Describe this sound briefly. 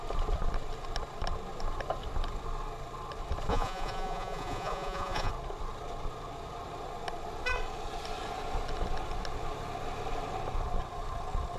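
Motorcycle engine running while riding, heard from on the bike, with wind rushing over the microphone. A few sharp knocks stand out.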